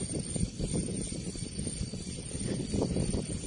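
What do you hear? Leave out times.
Spinning reel being cranked steadily to retrieve a cast lure, its gears and handle giving a continuous fast rattling whir.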